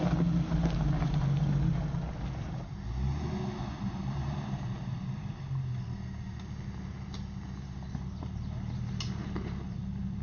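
Jeep Wrangler engines crawling slowly over a rocky trail. One engine is close and loud for the first two seconds or so, then another runs more quietly and steadily at low speed, with a couple of sharp clicks later on.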